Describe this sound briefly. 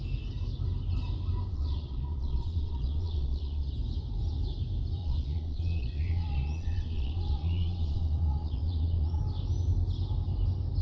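Many small birds chirping continuously in a dense morning chorus, with a few clearer, lower calls standing out, over a strong steady low rumble of city background noise.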